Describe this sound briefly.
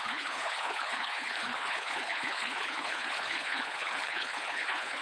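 Shallow stream running fast over a bed of rounded stones: a steady rush of water.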